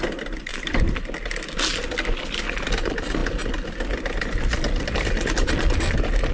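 Bicycle freewheel ratchet ticking rapidly as the bike coasts.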